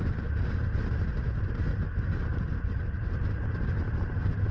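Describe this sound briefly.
Steady rush of wind and road noise on an action camera mounted outside a car driving at speed, with the car's engine faint beneath it.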